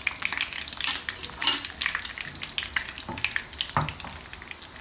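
Minced-meat chapli kabab shallow-frying in hot oil in a frying pan, sizzling with frequent sharp pops and crackles. The crackling is busiest in the first two seconds and thins toward the end.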